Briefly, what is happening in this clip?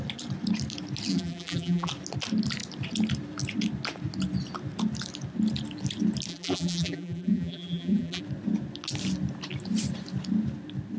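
A young Pekingese dog chewing steadily on a rawhide treat, a regular run of chews with sharp clicks of teeth on the hide.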